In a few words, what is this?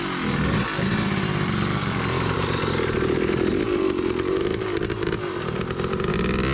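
dirt bike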